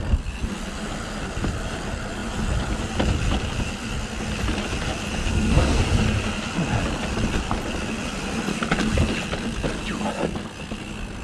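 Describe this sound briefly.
Mountain bike descending a dusty dirt trail: wind rushing over the microphone and tyres rumbling on the dirt, with the bike rattling and an occasional sharp knock over bumps.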